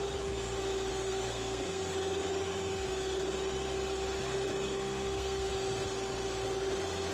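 Electric mixer running steadily on bread dough: a loud, even motor whine at one constant pitch, without change in speed.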